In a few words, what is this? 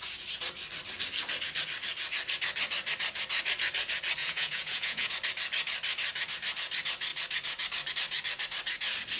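sandpaper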